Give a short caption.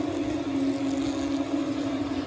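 Steady machine drone holding one even pitch, like an engine or generator running at constant speed.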